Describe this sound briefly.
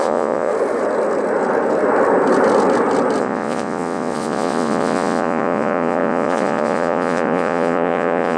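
Jet engine noise from a six-ship formation of Kawasaki T-4 jet trainers of the Blue Impulse team.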